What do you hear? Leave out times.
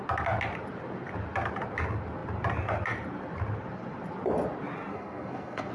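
A spoon stirring a milky drink in glass tumblers, clinking and tapping against the glass in short clusters of clicks.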